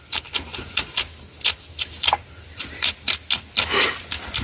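A knife scraping the scales off a large common carp: a quick run of sharp rasping clicks, about four a second, as scales are lifted and flicked off, with a short break about halfway through.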